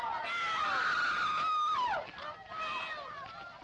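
Several high-pitched voices screaming at once in long, overlapping cries. One cry slides sharply down in pitch about halfway through.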